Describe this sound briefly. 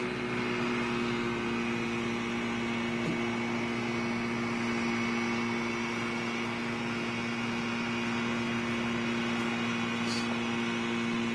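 Distant Rotax 503 two-stroke twin engine of a Thruster T300 microlight, throttled up for take-off.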